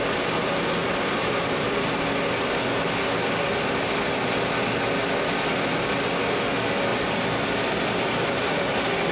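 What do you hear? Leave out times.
ÖBB class 1216 Siemens Taurus electric locomotive of a Railjet, heard close up.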